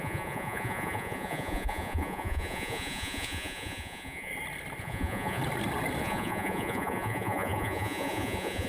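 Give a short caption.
Underwater noise heard through an action camera's waterproof housing: a muffled watery rushing and gurgling that swells and eases, with a few dull low thumps.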